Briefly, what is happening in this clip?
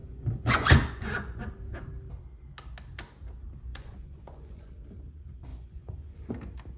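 Trim router being seated into the plastic mount of a handheld CNC machine.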